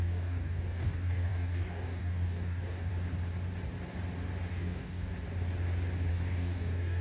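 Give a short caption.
Boat engine running steadily with a low hum that dips briefly a few times, over a hiss of wind and water.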